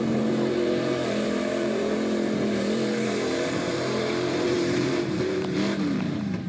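Lifted pickup truck's engine running hard at high revs as it pushes through a mud bog, then the revs drop about five and a half seconds in. A high whistle rises near the end.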